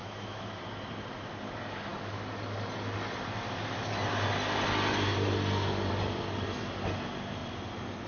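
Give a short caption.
A 103 series electric commuter train pulling out and accelerating: its traction motors hum, the pitch gliding upward as it gathers speed, while the wheels clatter and click over the rail joints and squeal faintly. It grows louder as the cars pass.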